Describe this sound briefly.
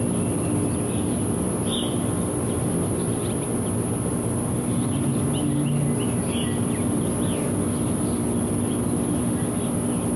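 Outdoor ambience.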